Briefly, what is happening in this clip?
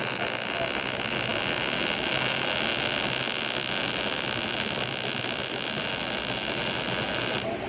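Wire-feed welding arc crackling and sputtering steadily as a bead is run on steel.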